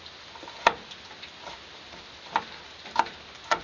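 A knife chopping an onion on a plastic cutting board: four sharp knocks, the first about a second in and the loudest, the other three close together near the end. Under them is a steady hiss of rain on a metal roof.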